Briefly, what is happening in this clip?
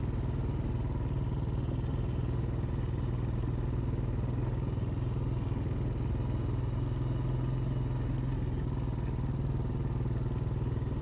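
ATV engine running at a steady pitch.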